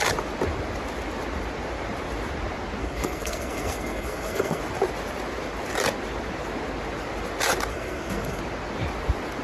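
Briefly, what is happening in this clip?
Irregular light clicks and taps, a dozen or so, scattered over a steady background hiss.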